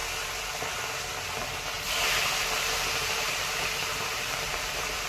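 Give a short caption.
Fish pieces deep-frying in oil in an iron kadai.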